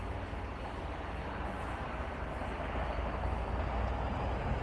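Steady low rumble of a diesel locomotive, growing a little louder over the last couple of seconds.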